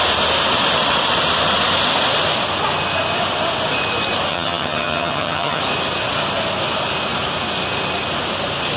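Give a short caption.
Steady rushing noise of heavy rain and running floodwater in a city street, with traffic driving through the water.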